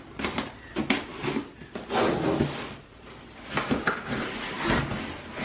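A cardboard subscription box being slit open and its lid pulled up, with irregular scrapes, taps and paper rustling as the contents are reached.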